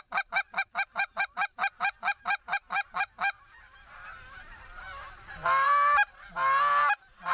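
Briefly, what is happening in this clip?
Canada goose call blown by a hunter.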